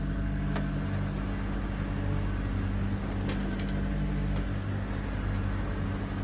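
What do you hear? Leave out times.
Motor-sailer's inboard engine running steadily under way, heard from inside the wheelhouse, over the rush of choppy water on the hull.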